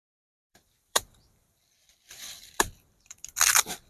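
Machete chopping cassava roots off the stem, the roots cracking and tearing free. Single sharp cracks about a second in and just before three seconds, then a loud quick run of cracks near the end.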